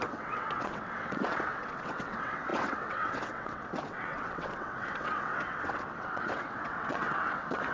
Lithuania, Utena, walk on the frozen lake with crows
city crows making their nests